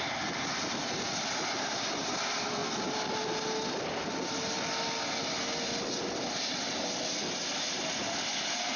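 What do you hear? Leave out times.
Boeing 777-212's twin jet engines spooling up to takeoff thrust.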